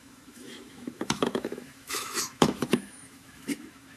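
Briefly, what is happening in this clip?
Hands handling a plastic commlock replica prop: scattered clicks and short rubbing and scraping noises as it is turned over and its controls are pressed.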